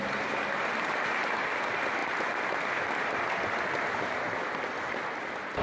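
Steady applause, many hands clapping, which breaks off abruptly near the end.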